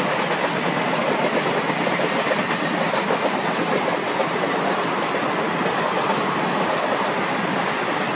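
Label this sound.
passenger train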